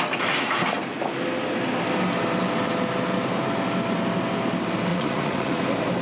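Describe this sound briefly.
Construction machinery working.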